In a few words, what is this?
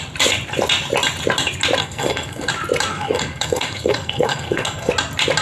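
dog drinking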